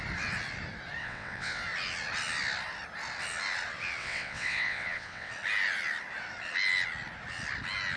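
A flock of gulls calling together: many harsh, overlapping calls with hardly a break, one louder call about six and a half seconds in.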